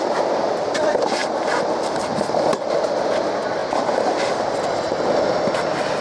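Soft tennis rally: the soft rubber ball pops off the rackets and bounces on the clay court in a series of sharp clicks, over steady background noise.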